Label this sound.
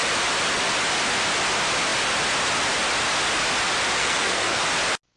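television static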